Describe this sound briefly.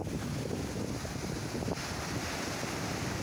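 Steady, loud rushing of wind buffeting the microphone, with no clear events in it.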